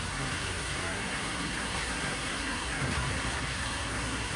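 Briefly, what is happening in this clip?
Mercedes-Benz Arocs garbage truck's diesel engine idling.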